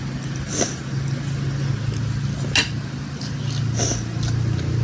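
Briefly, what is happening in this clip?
Metal spoon and fork clinking and scraping against a plate while eating fried rice: several sharp clinks.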